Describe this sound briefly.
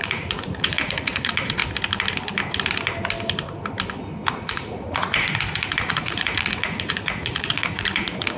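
Fast, continuous typing on the Coder 66, an all-aluminium custom mechanical keyboard.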